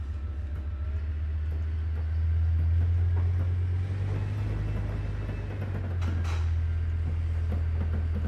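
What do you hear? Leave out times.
Heavy tracked tank's engine running.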